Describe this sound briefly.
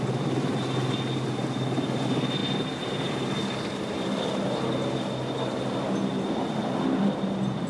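Army helicopter flying low and close by: a loud, steady drone of rotors and engine with a steady high whine above it.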